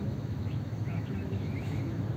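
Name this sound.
bird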